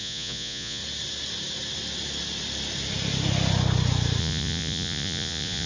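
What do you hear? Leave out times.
Steady high drone of insects.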